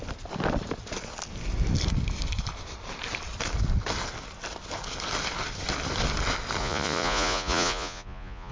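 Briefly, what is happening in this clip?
Camping gear being handled and unloaded: scattered knocks, thumps and rustling, with footsteps.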